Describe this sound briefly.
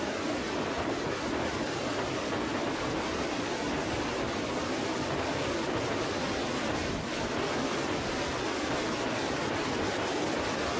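Flash-flood debris flow: a surge of muddy water packed with logs and branches moving down a dry wash, giving a loud, steady, deep rushing rumble.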